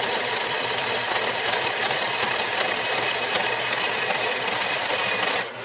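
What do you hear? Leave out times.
Horizontal metal-cutting bandsaw running steadily, its blade cutting down through steel plate.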